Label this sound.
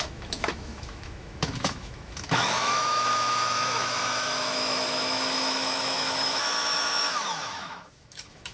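food processor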